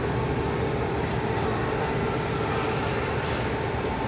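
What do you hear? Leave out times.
35-ton overhead crane's hoist running steadily as it lifts a railcar body. It makes a steady hum with a thin high whine over it.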